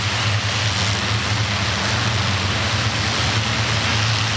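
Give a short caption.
Several P-51 Mustangs' Packard Merlin V-12 engines running at low power as the fighters taxi, a steady low drone with propeller noise.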